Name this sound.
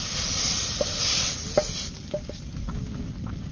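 sizzling food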